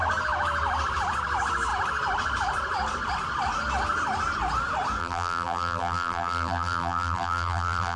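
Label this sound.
siren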